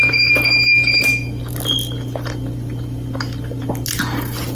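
Close-up mouth sounds of someone chewing a soft cinnamon roll, with small wet smacks and clicks. A thin high-pitched tone sounds for about the first second and a half, and again briefly around two seconds in, over a low steady hum.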